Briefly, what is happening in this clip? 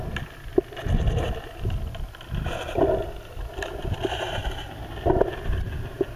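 Muffled underwater water noise picked up by a camera below the surface: an uneven low rumble with brief squeaks and clicks scattered through it.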